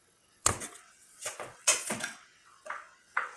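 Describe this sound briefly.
Scattered clicks and knocks with short bits of scraping: hand tools at work as insulation is stripped from the ends of a lamp cord's wires.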